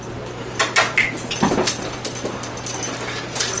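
A pet dog whimpering briefly, with scattered clicks and rustles as it scrambles up onto a couch.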